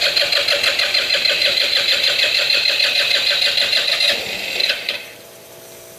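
Electric starter cranking a 150cc Ruckus-style scooter engine in a rapid, even pulsing of about six beats a second. The engine does not catch because there is no gas in it yet. The cranking stops about three and a half seconds in, and a short click comes near the end.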